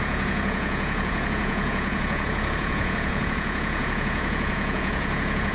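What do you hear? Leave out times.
Engine running steadily at a constant speed, as used to work a firewood splitter.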